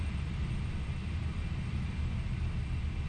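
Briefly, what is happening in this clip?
Steady low rumble of an Airbus A320neo heard from inside the flight deck as the airliner taxis onto the runway and lines up with its engines at low power, with a faint steady high hum above it.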